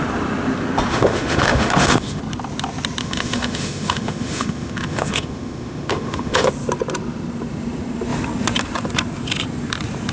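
Sharp clicks and knocks of a handheld camera being moved and handled, loudest in a quick cluster about a second or two in, then scattered single clicks, over the faint steady running noise of an N-gauge model train on the track.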